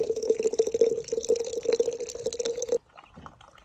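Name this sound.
pouring liquid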